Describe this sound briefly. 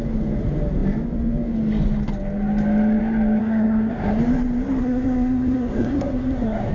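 Acura RSX's 2.0-litre four-cylinder engine heard from inside the cabin while lapping a track, running hard at high revs and dipping in pitch several times before climbing again, over a steady rumble of road and wind noise.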